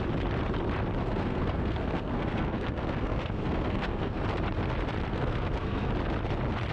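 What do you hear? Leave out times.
Heavy, steady wind rush on the microphone of a Can-Am Ryker 900 riding at road speed, with the machine's running noise underneath.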